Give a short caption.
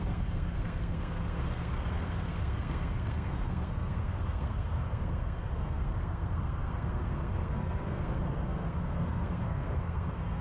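Ram 5500 work truck's Cummins turbo-diesel engine idling steadily, a deep, even low rumble.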